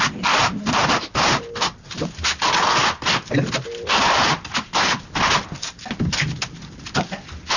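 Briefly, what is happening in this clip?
Steel trowel scraping and spreading tile adhesive over the back of a large ceramic tile in a quick, irregular series of short strokes.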